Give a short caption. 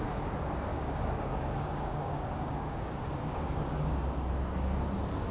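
Steady city street traffic noise: cars and other vehicles running past on rain-wet roads, with a constant low rumble.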